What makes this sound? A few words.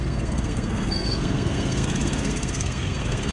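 motorcycle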